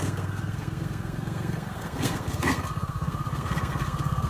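Motorcycle engine running steadily while riding over a rough, broken road, with a couple of knocks about two and a half seconds in.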